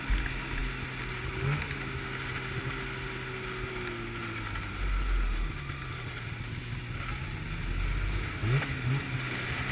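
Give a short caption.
Snowmobile engine running steadily while ridden at speed, its pitch easing off and climbing back up several times with the throttle, with some wind noise on the microphone and a few short low thumps.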